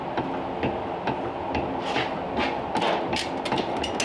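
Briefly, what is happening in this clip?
Sheet steel being cut on a hand-lever bench shear: irregular sharp metallic clicks and snaps.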